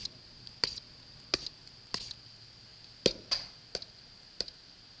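About eight light, irregularly spaced taps and clicks of a stylus on a screen while answer choices are crossed out, over a faint steady high whine.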